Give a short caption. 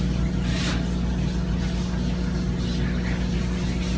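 Steady low electrical hum from the running aquarium equipment.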